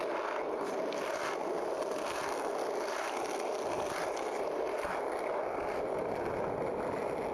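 Skateboard wheels rolling over coarse asphalt: a steady, loud gritty rolling noise, with a faint click now and then.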